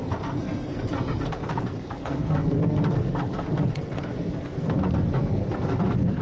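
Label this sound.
thunder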